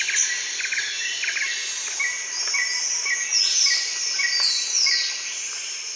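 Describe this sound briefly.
Rainforest ambience: many birds chirping and calling in quick repeated phrases over a steady high insect drone.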